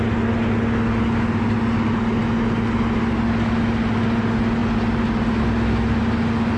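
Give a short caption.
Wood-chip grinder running steadily under load, a constant engine drone with a strong steady hum. Its discharge conveyor is dropping reground chips onto the pile.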